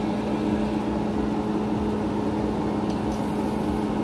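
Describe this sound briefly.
Coconut-milk fish curry simmering in a wok on the stove, over a steady background hum.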